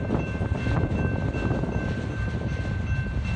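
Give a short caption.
Loaded flatcars of a BNSF pipe train rolling past, a steady rumble of wheels on rail with many short clicks, mixed with heavy wind buffeting on the microphone. Thin steady high-pitched tones ring throughout.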